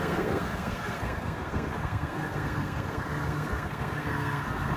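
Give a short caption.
Snowmobile engine running under way on a groomed trail, with the hiss and rumble of the track and the ride.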